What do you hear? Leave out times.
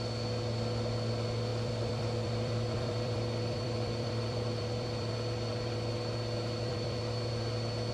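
Vacuum cleaner motor running steadily, a low hum under a high whine.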